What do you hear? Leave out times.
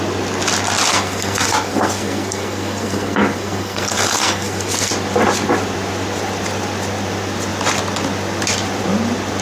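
A deck of tarot cards being shuffled by hand.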